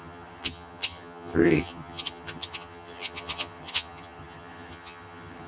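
Ratchet head of a Tekton click-type torque wrench turning a cylinder-head bolt to 44 ft-lb. There are two sharp clicks about half a second in, then a run of quick, light pawl clicks as the bolt is ratcheted down, and a few single clicks near the end.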